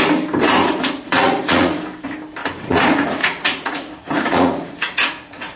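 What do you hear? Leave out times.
Irregular sharp metal clanks and rattles, about half a dozen, as the sheet-metal blower housing and squirrel-cage fan wheel are handled with a nut driver.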